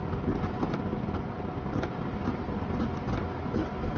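Small sharp chisel nicking and scraping into walnut as fine carved detail is cut by hand: a string of faint ticks and short scrapes, with one sharper click near the end.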